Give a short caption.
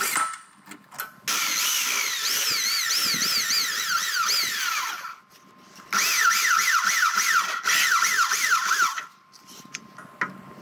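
Corded Bosch power drill boring through the sheet-steel front structure of a car body in several long bursts, its whine rising and falling as the bit cuts.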